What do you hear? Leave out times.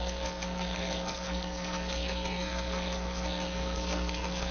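Steady electrical mains hum with a hiss over it, unbroken throughout.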